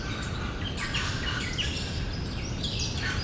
Moggs Creek Cct, Eastern View VIC, Australia - Morning birds at Moggs Creek
Otway forest alive with the sound of birds on a cold, sunny winter morning. Recorded with an Olympus LS-10.